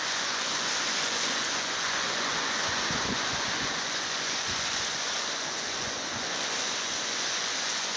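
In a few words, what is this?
sleet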